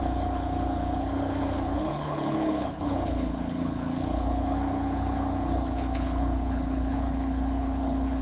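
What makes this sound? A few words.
car engine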